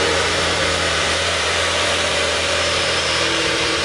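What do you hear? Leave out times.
Corded electric drill, fitted in a homemade wooden router base, running at full speed while its bit routes a groove along a pine board.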